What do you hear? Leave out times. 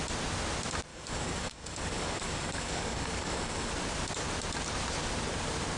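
Computer mouse clicking: a dozen or so light, sharp clicks, many in quick pairs, over a steady background hiss.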